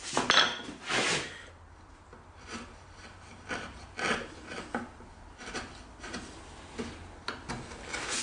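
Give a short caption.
Bench chisel paring a notch in hardwood by hand.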